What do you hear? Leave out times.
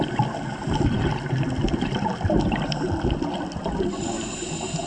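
Scuba diver breathing through a regulator, heard underwater.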